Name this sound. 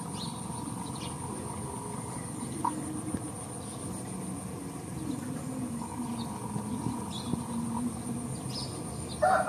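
rooster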